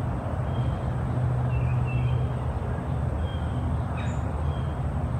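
Outdoor background: a steady low hum, with faint short bird chirps now and then.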